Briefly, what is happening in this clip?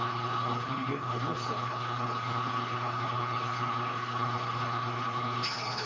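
CNC milling machine spindle running a small disc side cutter through aluminium, machining a model-engine connecting rod: a steady machine hum and whine.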